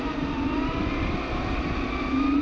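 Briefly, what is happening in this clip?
Electric motor and gear drive of a 1/10-scale RC4WD Desert Runner scale truck whining under throttle. The pitch dips and climbs back again several times as the throttle is eased off and reapplied, over a steady lower hum.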